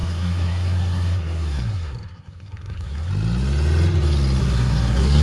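Massey Ferguson tractor's diesel engine labouring while pulling a chain-hitched load, its revs sagging almost to nothing about two seconds in, then climbing back up and holding steady.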